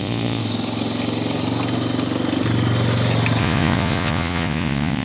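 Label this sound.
motorcycle engine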